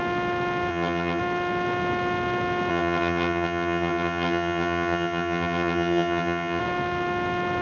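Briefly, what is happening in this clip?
Parrot Disco's electric motor and rear pusher propeller whining in cruise, a steady pitched drone.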